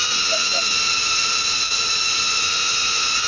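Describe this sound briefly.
BetaFPV Aquila16 FPV quadcopter's brushless motors and propellers whining steadily in flight, several close pitches moving together and dipping briefly a few times as the throttle changes.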